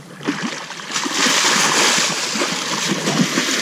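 Water splashing and sloshing as a hooked catfish is drawn in at the surface and thrashes, with a short splash about half a second in and a continuous churning splash from about a second in.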